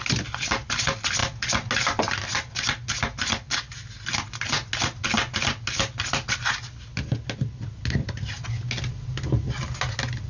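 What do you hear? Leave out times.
A deck of tarot cards being shuffled by hand.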